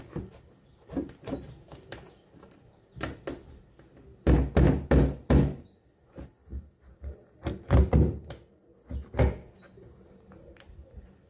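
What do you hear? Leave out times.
Knife knocking and scraping on a plastic cutting board while a plucked pigeon carcass is cut open, with loud clusters of thunks a few times.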